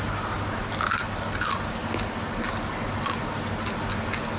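A person biting into and chewing a crispy cooked scorpion, with a few sharp, irregular crunches.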